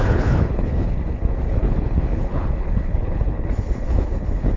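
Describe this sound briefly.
Motorcycle running at a steady cruising speed: a continuous engine, road and wind rumble with a thin, steady high whine throughout.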